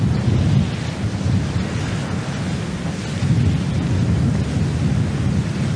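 Steady low rumble of wind buffeting an outdoor microphone, with no distinct strikes.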